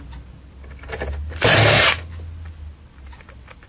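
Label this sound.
cordless driver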